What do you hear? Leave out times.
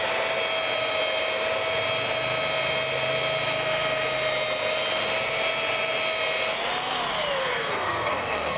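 Stanley SB90 belt sander running steadily while sanding a rough unplaned board, its motor making a steady whine over the rasp of the belt.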